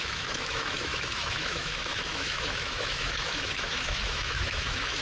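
Steady splashing of a thin stream of water falling into a full tub of water.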